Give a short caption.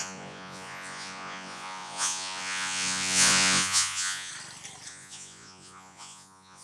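Macaques scuffling on dry leaf litter.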